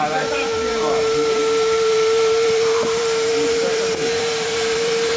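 Household vacuum cleaner running steadily, a constant motor whine over a rushing hiss, as it sucks the air out of a large plastic garbage bag. Voices are heard briefly at the start.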